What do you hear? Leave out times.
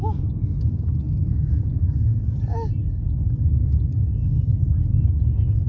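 Steady low rumble of a car's road and engine noise, heard from inside the cabin while it drives, with a few short voice-like sounds over it.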